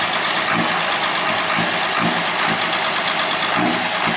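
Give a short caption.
Six-wheel dump truck's diesel engine revving up and holding at raised revs to drive the tipper hoist.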